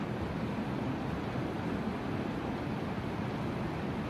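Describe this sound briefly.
Heavy rain falling steadily: a dense, even hiss with no single drops or other events standing out.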